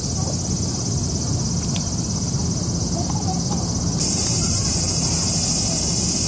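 Steady high-pitched drone of a summer cicada chorus, jumping suddenly louder about four seconds in.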